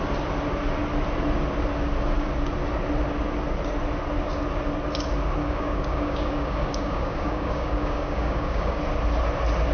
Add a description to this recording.
cyclists on Bristol to Bath trail riding through an old rail tunnel